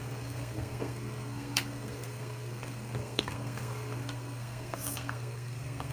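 A plastic fork stirring instant noodles in a cup, with scattered light clicks and taps of the fork against the cup. One sharp click about two seconds in, and a short rustle about five seconds in.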